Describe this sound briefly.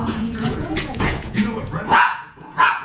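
Two small dogs play-fighting.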